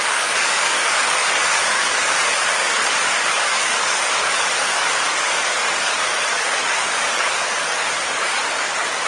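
Many jets of a large fountain splashing down onto its pool: a steady rush of falling water.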